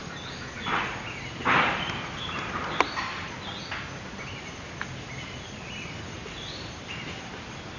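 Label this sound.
monkey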